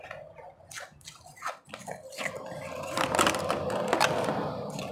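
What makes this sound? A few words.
ice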